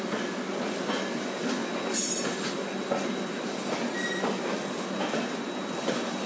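Shatabdi Express passenger coach pulling out of a station, heard from its open doorway: a steady rumble of wheels on the rails with scattered clicks over the rail joints. A brief high squeal comes about two seconds in.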